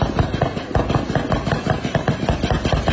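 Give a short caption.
A 268-shot, 1.2-inch fireworks cake firing its tubes in rapid succession, with shots and bursts popping and crackling overhead.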